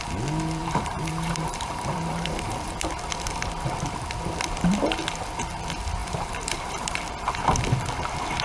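Underwater sound on a reef bottom heard through a camera housing: a few scattered sharp clicks over a low hum that comes and goes in short stretches, with a faint steady whine underneath.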